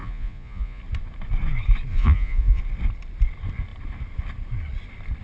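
Mountain bike riding fast over a dirt singletrack: a steady low rumble from the tyres and from wind on the camera, broken by frequent sharp knocks and rattles from the bike as it hits bumps. The hardest jolt comes about two seconds in.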